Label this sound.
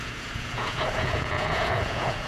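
camera handling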